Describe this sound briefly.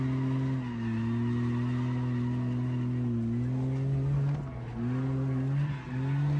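BMW E46 drift car's engine held high in the revs for long stretches, the revs dropping and climbing back several times, with tyres squealing as the car slides.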